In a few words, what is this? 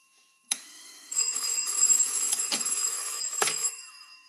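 telephone bell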